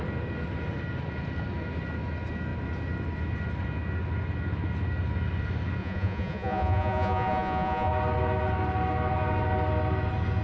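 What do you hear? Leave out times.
Double-stack container train's cars rumbling and clattering past on the rails.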